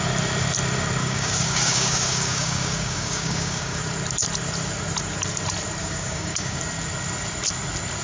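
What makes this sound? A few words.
vehicle engine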